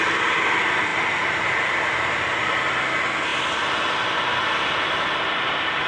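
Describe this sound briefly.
Long wood-turning lathe running steadily, with a seven-foot turned cot leg spinning on it; a continuous even whirr from the motor and the rotating workpiece.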